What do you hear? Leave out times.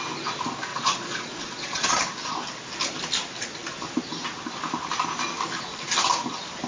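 A small dog chewing dry kibble from a bowl: faint, irregular crunches and clicks, with a few louder crunches scattered through.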